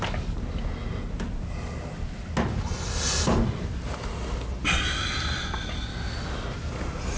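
A person breathing heavily with sniffs and gasps, with two short sharp clicks about a second apart in the middle.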